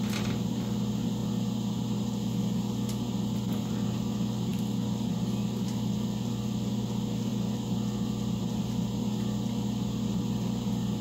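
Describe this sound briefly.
Steady low hum from a fan or appliance, with a few faint scattered clicks and taps from pet rats eating berries and moving about in a wire cage.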